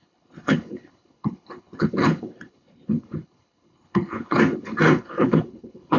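Steel hand chisel paring and scraping old glue off a wooden chair joint around a dowel, in short, irregular scraping strokes that come thicker in the second half. The glue is being cleared so the joint will bond and close flush.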